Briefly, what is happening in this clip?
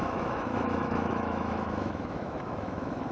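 Motorcycle engine running under way, with wind and road noise.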